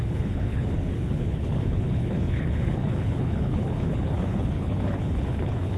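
Recording of a Saturn V rocket liftoff: a steady, loud, deep rumble.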